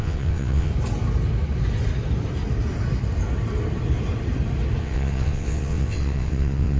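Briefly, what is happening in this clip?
Double-stack intermodal container cars rolling past.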